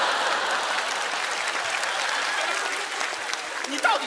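A studio audience applauding, loudest at the start and slowly dying down.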